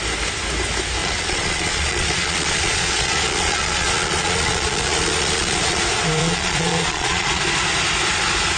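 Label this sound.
storm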